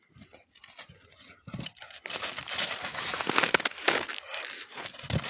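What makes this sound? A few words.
footsteps in snow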